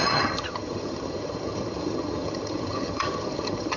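Steel pliers set down with a single sharp metallic clink that rings briefly, followed by faint room tone and one small click about three seconds in.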